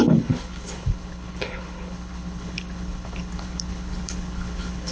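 Wooden stir stick mixing epoxy in a small cup: faint, scattered scraping and sticky ticks, over a steady low hum.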